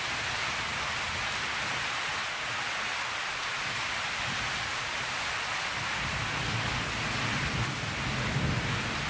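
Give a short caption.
Storm rain falling steadily, a dense even hiss.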